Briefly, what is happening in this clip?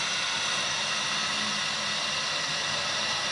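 Milk tea boiling in a saucepan: a steady hiss.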